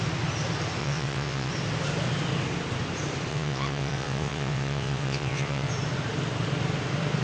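A steady low rumble with a hiss over it, and a few faint, short high chirps.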